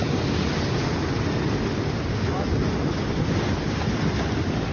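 Wind buffeting a phone microphone on an open beach, over small waves washing onto the sand. It is a steady low rush with no distinct events.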